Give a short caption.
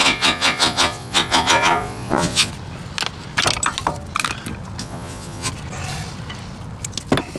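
Metal hand tools at work on a car's front CV axle.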